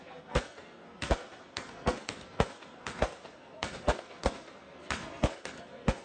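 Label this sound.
firecrackers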